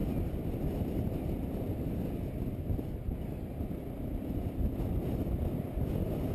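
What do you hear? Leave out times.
A motorcycle being ridden.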